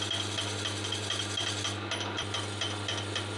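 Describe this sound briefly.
A single sharp click.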